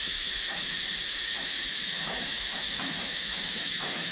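Steady, high-pitched drone of insects chirring, even and unbroken.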